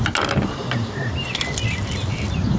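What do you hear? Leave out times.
Handling noise from a metal meter front plate being worked by hand with a screwdriver: rubbing, light knocks and a few sharp metallic clicks.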